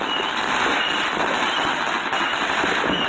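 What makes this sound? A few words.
fireworks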